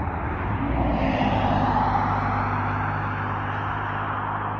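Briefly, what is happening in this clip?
A car driving past on a paved highway.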